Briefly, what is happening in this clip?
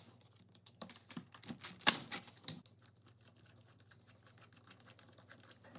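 Handling noises on a drill's metal housing.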